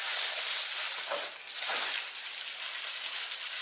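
Thin plastic bag rustling and crinkling as it is pulled open and lifted, with a louder rustle about two seconds in.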